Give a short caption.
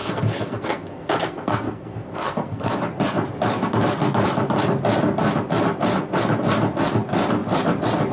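Rapid, even clicking of a socket ratchet undoing the bolts that join the two halves of a washing machine's plastic outer tub, breaking off briefly a few times as the tool is moved to the next bolt.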